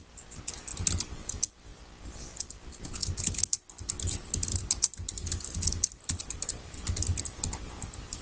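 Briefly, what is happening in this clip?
Typing on a computer keyboard: quick runs of key clicks broken by a few brief pauses.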